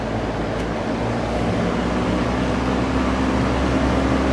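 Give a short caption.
DeWalt 18-inch drum fan running.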